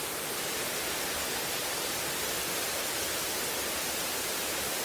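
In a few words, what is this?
waterfall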